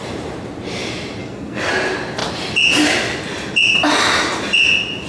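Hard breathing during a fast floor exercise, then a workout interval timer counting down: three short high beeps a second apart, followed near the end by a long buzzer marking the end of the interval.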